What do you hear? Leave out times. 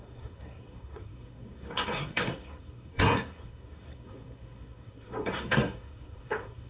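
Chiropractic drop table's drop section clunking down under the chiropractor's thrusts during a drop adjustment meant to loosen a tight back: a series of sharp, irregular knocks, some in quick pairs.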